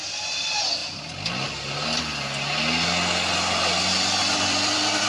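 Modified Suzuki Jimny's engine revving up under load, its note rising steadily for a few seconds as the tyres dig and throw mud to climb out of a mud pit, then dropping off at the end. A brief loud, higher sound cuts in about four and a half seconds in.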